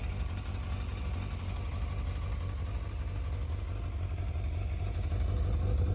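Yamaha Fazer FZS600's carburetted 600 cc inline-four engine idling steadily, getting a little louder about five seconds in.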